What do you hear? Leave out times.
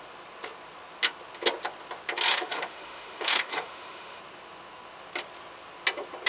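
Hand ratchet clicking in short bursts, with metal clinks, as the nuts holding a new blade spindle to a steel mower deck are hand-tightened. The bursts are irregular, a dozen or so with pauses between.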